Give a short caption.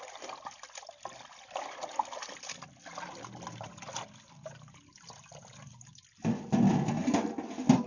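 Water splashing and dripping in a large steel pot as raw chicken pieces are washed by hand, water streaming off pieces lifted out and squeezed.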